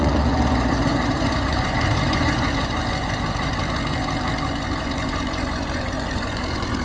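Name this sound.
car exhaust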